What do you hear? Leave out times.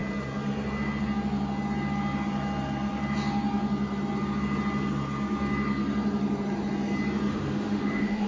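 Sanitaire upright vacuum cleaner running with a steady motor hum as it is pushed back and forth over carpet.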